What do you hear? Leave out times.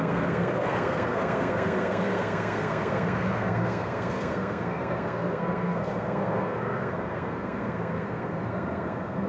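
Cessna Citation CJ2+ business jet's twin Williams FJ44 turbofan engines at takeoff power as it lifts off and climbs away.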